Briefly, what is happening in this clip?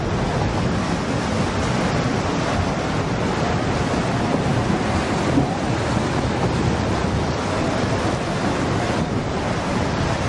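Steady, loud rush of tsunami floodwater surging across flooded ground, with wind on the microphone.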